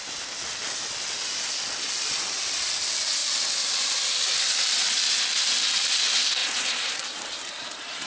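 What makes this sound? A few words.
flare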